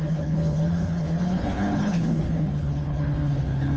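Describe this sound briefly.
Mitsubishi Lancer Evolution IX rallysprint car's turbocharged four-cylinder engine, heard from inside the cabin.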